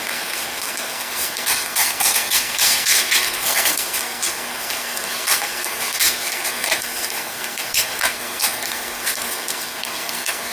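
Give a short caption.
Irregular clicks and light knocks of a Remington hair dryer's plastic parts being handled and fitted together during reassembly.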